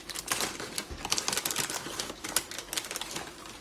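Plastic chip packet crinkling and crackling as it is handled and opened, in rapid, irregular bursts.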